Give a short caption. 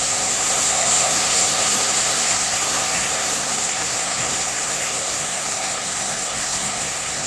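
Diced chicken frying in oil in a nonstick pan.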